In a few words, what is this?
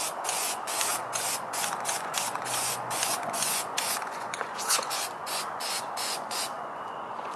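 spray paint can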